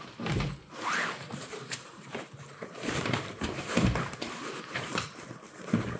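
Nylon vest fabric and mesh-covered foam buoyancy pads rustling and scraping as they are pushed into a fishing vest's pockets, with irregular small knocks and clicks from handling.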